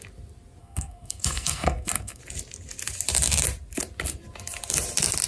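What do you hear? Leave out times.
Plastic shrink-wrap being torn and peeled off a small cardboard box, crinkling in separate bursts. A few sharp knocks come from the box being handled.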